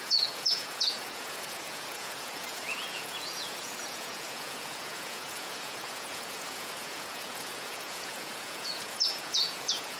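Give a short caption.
Birds chirping over a steady hiss.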